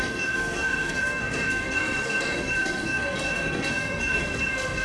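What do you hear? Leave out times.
Coal hopper cars rolling past a grade crossing: a continuous rumble and clatter of wheels on the rails, with a steady high-pitched tone over it.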